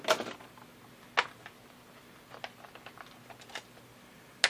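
Light clicks and knocks of hard tools and plastic items being handled and set down on a tabletop: a cluster of knocks at the start, a sharp knock about one and a half seconds in, scattered faint ticks, and another sharp knock near the end.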